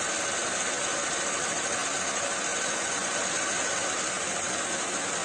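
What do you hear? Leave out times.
Metal lathe running with a turning tool cutting a steel workpiece, throwing off chips. A steady, loud machining noise with a strong high hiss.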